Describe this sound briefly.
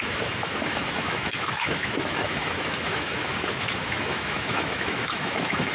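Close-miked chewing of a mouthful of rice and roast pork, with scattered small wet clicks.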